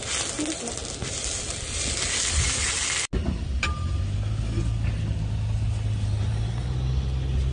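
Food sizzling loudly on a hot grill pan for about three seconds; it breaks off suddenly and a steady low hum follows.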